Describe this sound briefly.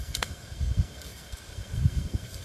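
Footsteps and rustling through long grass.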